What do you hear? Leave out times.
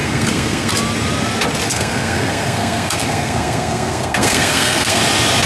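Knitting machine working.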